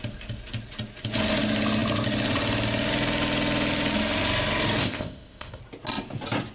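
Industrial single-needle lockstitch sewing machine stitching through fabric in one steady run of about four seconds, starting about a second in. Its presser foot is wrapped in clear tape to help it feed the fabric. A few sharp taps of handling follow near the end.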